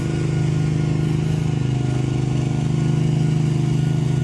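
Engine of asphalt-paving machinery running steadily at a constant speed, a loud, even drone.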